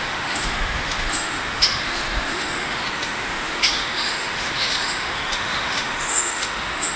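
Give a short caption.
Small birds calling.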